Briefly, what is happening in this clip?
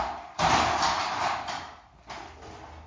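Ductwork installation noise: sudden bursts of metal banging and rattling.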